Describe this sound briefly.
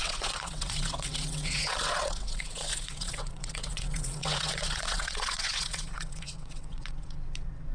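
A car tyre rolling slowly over a stack of thin bowls, crunching and crackling them flat, with the car's engine running low underneath. The crunching comes in two long spells with a quieter stretch between.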